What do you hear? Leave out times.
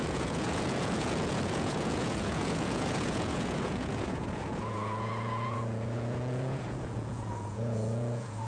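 Nissan 240SX heard from inside the cabin while driven hard.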